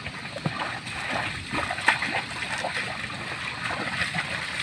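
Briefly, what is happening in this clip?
A pair of water buffalo wading and dragging a wooden plough through a flooded, muddy rice paddy: a continuous run of splashing and sloshing in water and mud.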